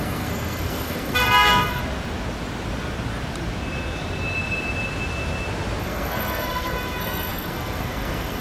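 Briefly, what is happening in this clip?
Steady road traffic noise from cars and buses around the vehicle.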